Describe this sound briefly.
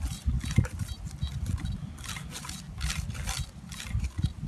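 Irregular rustling and crackling of dry straw stubble over a low, uneven rumble.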